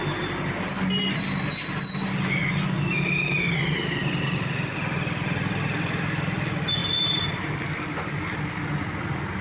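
Diesel engine of a JCB 3DX backhoe loader running steadily under load as its backhoe digs, with several brief high-pitched squeals, one sliding downward, a little after half a second in, around three and a half seconds in and near six and a half seconds in.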